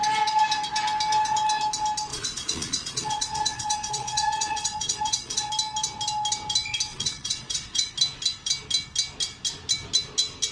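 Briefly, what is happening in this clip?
Railroad crossing bell ringing in steady, rapid strokes as a park train's open-sided passenger cars roll past, with a low rumble early on. High steady tones come and go while the cars pass.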